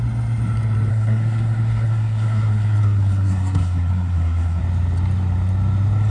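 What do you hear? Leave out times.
Crawler bulldozer's diesel engine running under load as it pushes rocky soil.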